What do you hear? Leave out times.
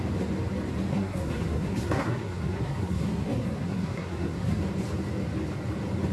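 Kitchen range hood extractor fan running with a steady hum, with a few faint light clicks.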